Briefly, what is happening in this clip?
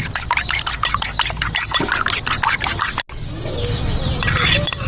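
A metal spoon beating a raw egg in a small ceramic bowl.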